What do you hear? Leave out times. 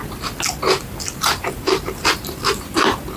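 Close-miked chewing and mouth sounds of a man eating fish curry and rice by hand: a steady run of small clicks and smacks.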